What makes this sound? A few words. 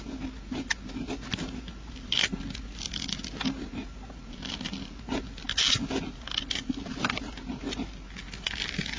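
pen on paper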